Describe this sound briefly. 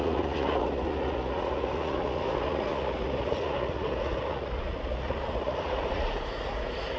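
German Army NH90 TTH helicopter flying close by. Its rotor and twin turboshaft engines run continuously, the sound growing and easing as it moves past.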